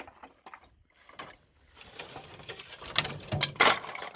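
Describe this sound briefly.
Old weathered wooden boards clattering and knocking together as they are dropped onto a pile on the ground.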